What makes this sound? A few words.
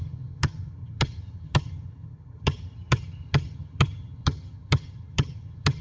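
basketball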